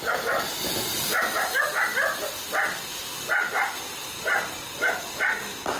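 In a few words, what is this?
dog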